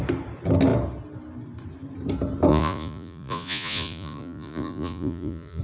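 Clicks, knocks and a brief scrape of plastic PVC pipe fittings being handled and fitted at a tank outlet valve.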